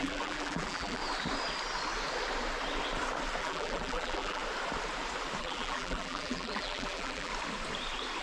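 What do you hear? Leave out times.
Steady rushing of a flowing stream.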